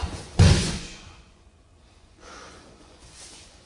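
A person thrown onto a tatami mat lands with a single heavy thud a little over half a second in, followed by hard breaths.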